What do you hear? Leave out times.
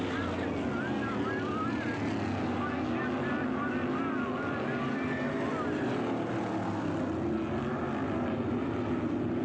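Several modified race cars running laps on a dirt oval. Their engines overlap and rise and fall in pitch continuously as the cars accelerate and pass.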